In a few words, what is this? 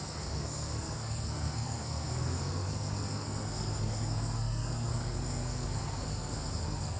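crickets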